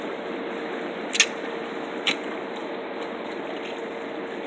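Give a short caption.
A steady hiss with a constant low hum, broken by a few sharp clicks or knocks.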